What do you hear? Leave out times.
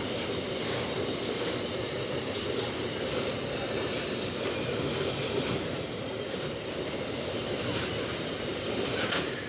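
Empty iron-ore gondola wagons rolling past: a steady rumble of steel wheels on the rails, with sharp clicks and clanks now and then.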